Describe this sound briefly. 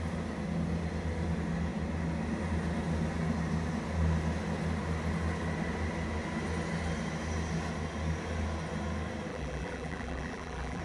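South West Trains electric multiple unit passing close over the level crossing.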